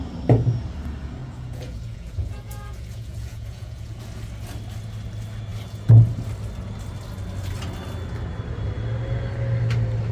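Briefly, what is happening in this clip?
Metal cooking pots, lids and a spoon clinking and clanking during cooking: scattered sharp knocks.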